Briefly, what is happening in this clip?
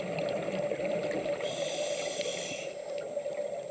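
Scuba breathing heard underwater through a regulator.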